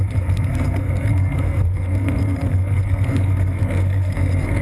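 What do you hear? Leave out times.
Loud, steady low rumble of a bicycle ride on wet streets, picked up by a seat-post-mounted GoPro: road vibration and wind noise on the camera.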